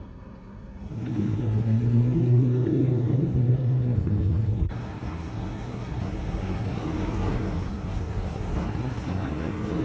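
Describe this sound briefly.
Street traffic noise: cars and other vehicles running past on a city street, in several short stretches that change level abruptly at each cut.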